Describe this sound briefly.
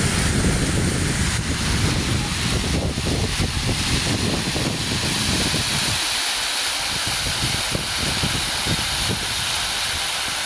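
Stream water rushing over rocks in a small cascade.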